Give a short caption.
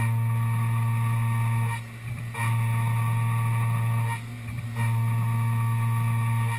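Tormach 1100M CNC mill cutting a part.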